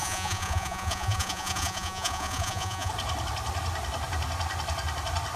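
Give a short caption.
Mirage volcano show in full eruption.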